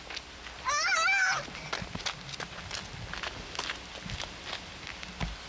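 A child's short, high-pitched, wavering squeal about a second in, followed by scattered clicks and rustles of the camcorder being handled.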